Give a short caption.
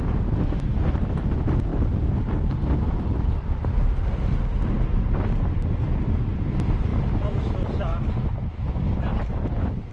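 Heavy wind buffeting on the microphone of a handlebar-mounted camera on a road bike ridden at race speed: a dense, fluttering rumble that does not let up.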